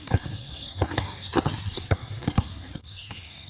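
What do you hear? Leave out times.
About nine irregular sharp thuds of basketball play on an outdoor sport court, over a steady high-pitched drone of insects.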